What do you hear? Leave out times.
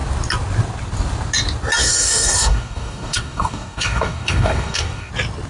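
Close-miked eating sounds: sharp clicks of a metal spoon against a metal plate and a brief rustle of papaya buds and leaves as a bite is wrapped.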